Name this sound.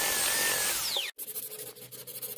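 belt sander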